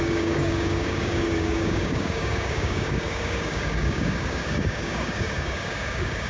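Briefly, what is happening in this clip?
Off-road 4x4 engines running as the vehicles crawl through mud.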